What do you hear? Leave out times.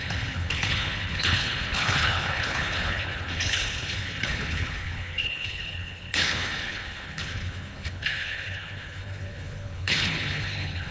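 Volleyball being struck and bouncing on a wooden sports-hall floor in play.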